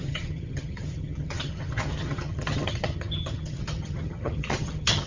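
Clear plastic bag crinkling and rustling as gloved hands dig seafood out of it: a string of irregular crackles, the sharpest about four and a half seconds in.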